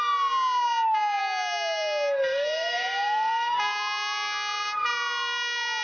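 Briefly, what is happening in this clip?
Fire service vehicle sirens.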